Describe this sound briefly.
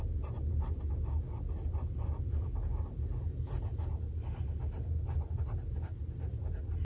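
Pencil scratching on sketchbook paper in quick, irregular strokes while drawing, over a low steady hum.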